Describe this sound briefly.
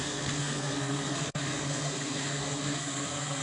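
Aircraft engines running on a carrier flight deck: a loud, steady drone with a strong low hum, mostly from an E-2 Hawkeye's twin turboprop engines as it taxis.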